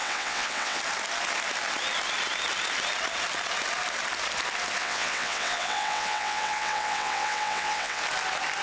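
A large theatre audience applauding steadily.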